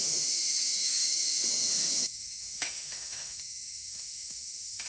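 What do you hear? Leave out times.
Summer forest ambience.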